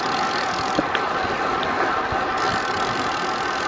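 Steady rushing noise with a few faint clicks, about a second in and again near two seconds.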